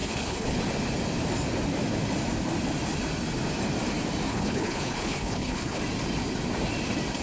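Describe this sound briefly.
Empty coal hopper cars rolling past: a steady rumble of steel wheels on the rails with continual clickety-clack and knocking over the rail joints.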